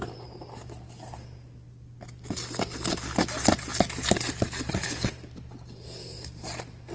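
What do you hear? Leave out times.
A utensil stirring and scraping a homemade paste of baking soda, baking powder, toothpaste and dish soap in a plastic container, heard as quick, irregular clicks and scrapes.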